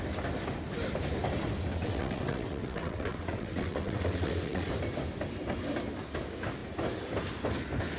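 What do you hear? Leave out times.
Freight cars (covered hoppers and tank cars) rolling past close by: a steady rumble, with wheels clicking irregularly over rail joints.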